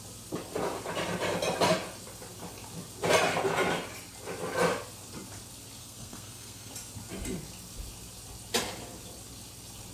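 Pots and pans clattering and clanking as a small pan is fetched, in several bursts over the first five seconds, then a few single knocks and one sharp clank near the end.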